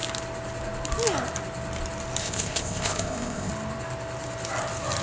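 Thin black plastic mailer pouch crinkling and crackling in small hands as it is opened and rummaged through, a few scattered sharp crackles over a quiet background.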